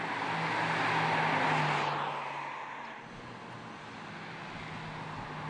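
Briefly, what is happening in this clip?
Audi R8 e-tron electric sports car driving past.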